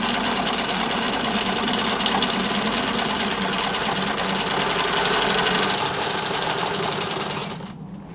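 Pfaff 362 sewing machine running steadily as it zigzag-stitches a webbing edge onto sailcloth. About seven and a half seconds in it stops for roughly a second, then starts sewing again.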